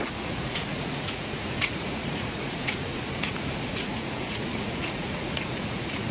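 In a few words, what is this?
water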